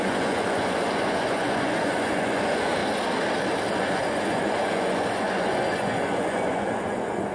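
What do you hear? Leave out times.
PKP Intercity IC passenger train approaching and passing at speed.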